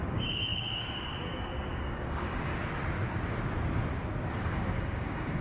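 A referee's whistle blown once, a single steady shrill tone lasting about two seconds, starting about half a second in, over a steady din of ice-rink noise.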